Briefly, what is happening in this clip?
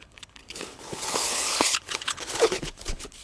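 Penoplex extruded polystyrene foam insulation boards being handled, a run of irregular rubbing and scraping noises with sharp clicks and knocks.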